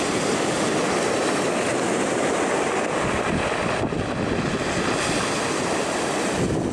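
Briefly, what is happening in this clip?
Rough sea surf breaking against a concrete groyne and washing up a pebble beach.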